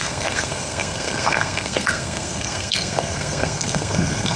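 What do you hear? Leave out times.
Close-miked eating: a person chewing and biting food.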